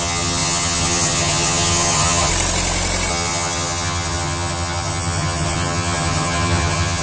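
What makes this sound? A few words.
tractor engine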